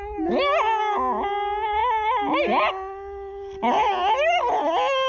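Shiba Inu howling in a 'singing' voice, its pitch sliding up and down in wavering notes, louder and higher from about four seconds in. Under it runs a long, steady held note that stops shortly before the end, likely a person singing along.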